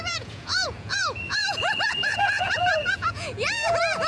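Excited high-pitched cheering and whooping: a quick run of rising-and-falling yells, celebrating a win on a carnival rope-ladder climb. A steady high tone starts a little over a second in and keeps going under the yells.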